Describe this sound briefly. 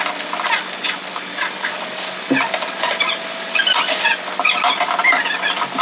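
Paper cards being handled and fixed along a board edge: scattered crackly paper rustles and light clicks and taps.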